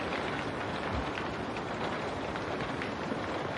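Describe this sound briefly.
Steady heavy rain on window glass: a dense, even hiss with scattered drop ticks, a few of them louder.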